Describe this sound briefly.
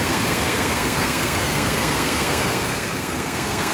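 Steep, large-flow waterfall about 90 m high cascading over rock: a steady, loud rush of falling water.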